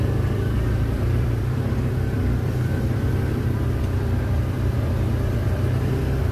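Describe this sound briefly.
Side-by-side UTV's engine running steadily as it drives along a dirt trail, heard from the seat: a loud, constant low drone with rumbling noise over it.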